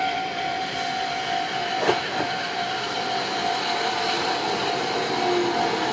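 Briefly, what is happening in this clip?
Chichibu Railway 1000 series electric train (ex-JNR 101 series) pulling into a station and braking to a stop, its running noise building, with a steady ringing tone behind it and brief high squeals near the stop.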